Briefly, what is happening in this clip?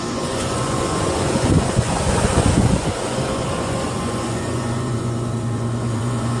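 Goodman heat pump outdoor unit running with a steady electrical hum.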